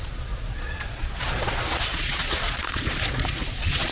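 Rustling and light knocks of a hand-held camera being turned around, over a low wind rumble on the microphone, with two short bird chirps right at the start.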